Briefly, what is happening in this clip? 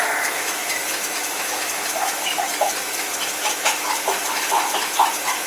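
Home-brewed IPA poured slowly from a 1.5-litre plastic bottle into a glass: a faint pouring hiss with scattered small clicks and pops as the carbonated beer foams up.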